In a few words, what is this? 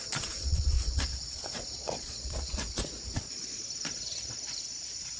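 hoe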